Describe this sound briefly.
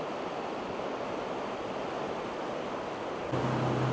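Ashuelot River running shallow over rocks: a steady rush of water.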